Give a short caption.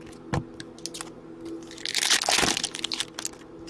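Hockey trading cards being handled and slid against one another in the hand: scattered light clicks.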